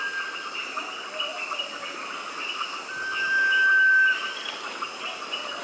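Sunbittern giving its long, thin, drawn-out whistle on one pitch. It swells in loudness for about a second and a half and stops sharply a little past the middle, after the fading end of an earlier whistle at the start. A steady chorus of insects shrills underneath.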